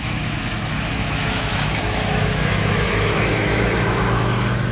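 A motor engine running steadily, growing louder about two seconds in.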